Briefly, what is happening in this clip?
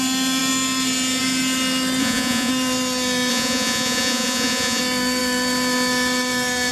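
Battery-powered toy washing machine switched on, its small motor running with a steady buzzing hum that starts suddenly and holds the same pitch throughout.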